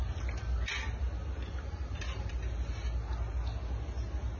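Steady low hum with one sharp click about a second in and a few faint ticks after it.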